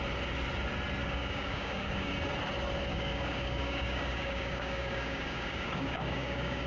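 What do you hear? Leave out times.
Kobelco crawler excavator working, its diesel engine and hydraulics running steadily as it digs into a soil and rock hillside, with a pitched tone that comes and goes.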